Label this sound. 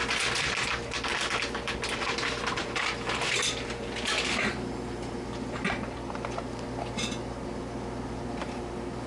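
handling noise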